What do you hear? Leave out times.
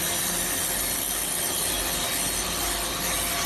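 Metal-chip briquetting line running: a steady motor hum from the hydraulic power units under a scraping, rattling noise of metal turnings on the chip conveyor.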